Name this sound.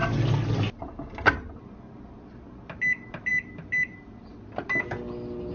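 microwave oven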